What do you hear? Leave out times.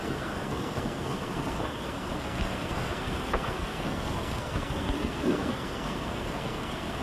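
Steady wind noise, a rushing heaviest in the low end.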